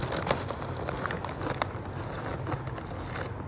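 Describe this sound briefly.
Foil potato chip bag (Lay's Wavy) crinkling and rustling as long-nailed fingers rummage inside it, with irregular crackles and crunching of the chips.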